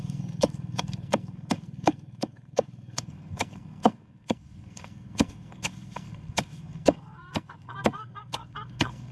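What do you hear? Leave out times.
A hatchet chopping a pile of leafy wild greens on a wooden log.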